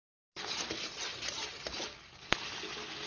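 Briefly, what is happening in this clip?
Spice paste of onion, tomato, ginger and garlic sizzling in hot mustard oil in a metal kadai while a metal spatula scrapes and stirs it in irregular strokes. The masala is being fried down until the oil separates.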